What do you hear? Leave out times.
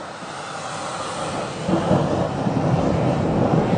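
Thunder rumbling and swelling steadily from faint to loud.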